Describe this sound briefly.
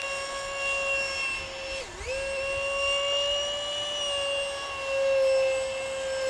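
64 mm electric ducted fan of a FreeWing F-35 Lightning II RC model jet in flight: a steady high whine whose pitch rises and falls as the throttle and the plane's passes change.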